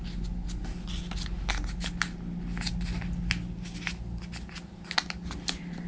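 Origami paper rustling and crinkling faintly as fingers fold and crease its corners back, in small irregular clicks.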